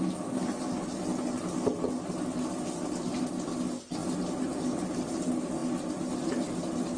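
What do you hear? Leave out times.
Running shower water splashing into a plastic shower tray, a loud steady rush with a few brief breaks.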